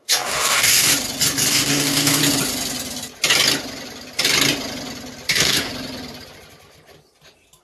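Racing mower's small engine firing up suddenly and running on fuel poured by hand into the carburetor, since its fuel pump doesn't work. It slowly dies down, then surges back three times as more fuel goes in, each burst fading, and it dies out near the end.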